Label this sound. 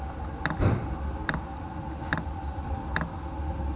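fuel pump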